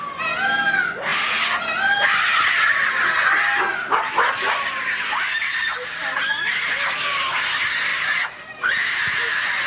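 Gorillas screaming during a fight between a young female and the dominant silverback: loud, overlapping screams that rise and fall in pitch, almost without pause, with a short break near the end.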